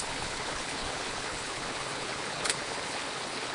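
Steady rushing outdoor noise, with two faint brief ticks, one just after the start and one about two-thirds of the way through.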